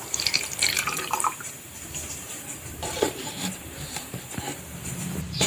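Milk poured from a cup into a steel mixer-grinder jar of cashews, a splashing trickle for about a second near the start. A click follows a couple of seconds later, and near the end comes a louder brief rushing noise.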